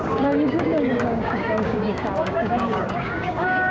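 Several spectators' voices talking and calling over one another, with a few sharp clicks scattered through.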